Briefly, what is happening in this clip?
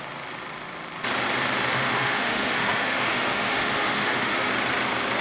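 Heavy vehicle engines running under a steady wash of noise.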